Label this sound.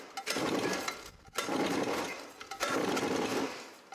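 ATV engine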